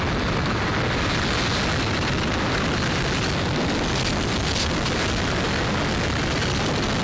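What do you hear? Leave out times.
Loud, steady rushing of wind buffeting the microphone, with road noise from a car driving at speed.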